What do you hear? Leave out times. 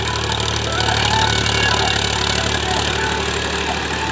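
Powertrac Euro 50 tractor's three-cylinder diesel engine running steadily under load as it pulls a cultivator through dry soil.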